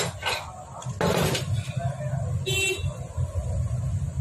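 Metal motorcycle engine parts clattering as they are handled on a workbench: two loud noisy bursts in the first second and a half. A short horn toot comes nearly three seconds in, over a steady low rumble.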